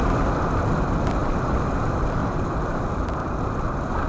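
Moving Honda car heard from inside the cabin: loud, steady road and engine noise.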